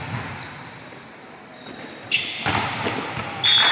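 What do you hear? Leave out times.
Indoor volleyball rally in an echoing gym: a few sharp hits of the ball and short high squeaks of shoes on the court floor.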